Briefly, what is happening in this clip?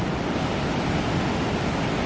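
Steady rush of water pouring over a low dam's spillway and running over the rocks of the river below.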